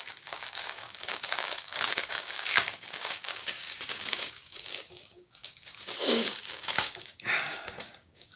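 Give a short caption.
Clear plastic bag crinkling and rustling in the hands as it is worked open, in irregular bursts of crackles with a few short pauses.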